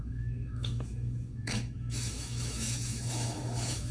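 A sharp knock, then a steady rustling and handling noise as she rummages for the next item, over a low steady hum.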